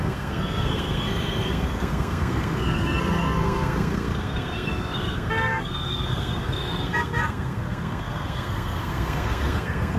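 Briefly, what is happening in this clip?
Busy road traffic: motorbike and car engines run steadily, and short horn toots come again and again.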